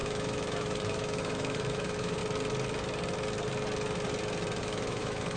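Small live-steam plant of a Meccano crawler model running steadily at a slow crawl: a constant hiss over a steady mid-pitched hum.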